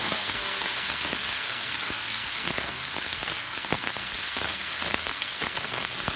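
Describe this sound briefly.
Sliced eggplant going into hot oil and browned garlic in a wok.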